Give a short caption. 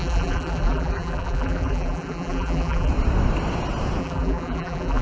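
Surf washing onto a sandy beach, mixed with wind buffeting the microphone in a low, uneven rumble.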